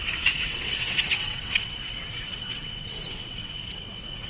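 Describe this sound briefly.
A small children's bicycle clicking and rattling as it is pedalled over a rough road, with scattered light ticks. A steady high thin tone sounds throughout in the background.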